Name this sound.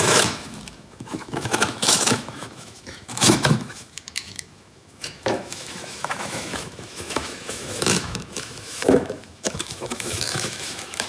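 packaging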